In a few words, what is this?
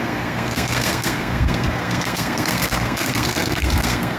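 aluminium foil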